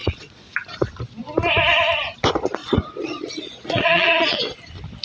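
A young farm animal bleating twice, each call under a second long with a quavering tremble, with a few sharp knocks between the calls.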